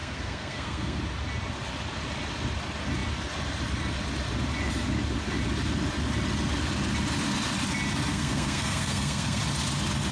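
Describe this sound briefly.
Union Pacific diesel locomotives hauling an oil tank train approach and pass, their engine drone growing louder, and the tank cars follow, rumbling and clattering on the rails.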